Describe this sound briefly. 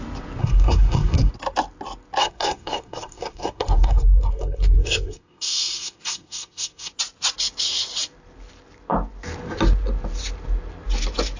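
A hand file rasping over a rusted metal fitting of an old rifle, alternating with a steel pick scraping caked grime from around a fitting set in the wooden stock. The strokes come in quick runs with short breaks between them, broken by a few sharp tool knocks.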